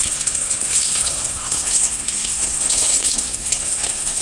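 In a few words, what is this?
hose water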